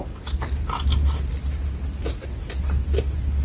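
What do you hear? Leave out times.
Close-miked eating: biting into and chewing fried shrimp with rice and raw salad greens, with many small wet mouth clicks and smacks scattered throughout.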